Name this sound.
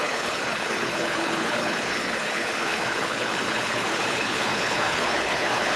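vacuum cleaner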